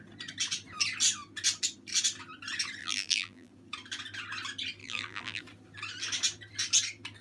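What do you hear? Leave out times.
Budgerigars in mating-season chatter.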